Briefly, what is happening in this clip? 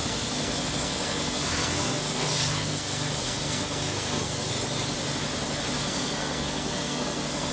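High-pressure washer running: a steady pump drone under the hiss of the water jet spraying onto a scooter's bodywork and the wet floor.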